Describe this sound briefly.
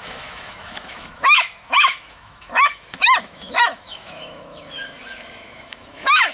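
Schnauzer puppies yapping: short, high-pitched barks in quick runs of three to five.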